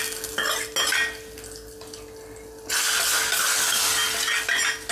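Metal tempering ladle clinking against the rim of an aluminium pressure cooker as a hot-oil tempering of fried shallots, curry leaves and dried chillies is tipped into sambar. About three seconds in there is a hissing sizzle that lasts nearly two seconds.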